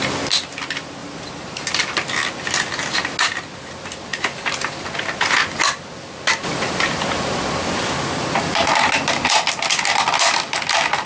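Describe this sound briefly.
Plastic toy drill, the DX Stinger Drill, turned by hand.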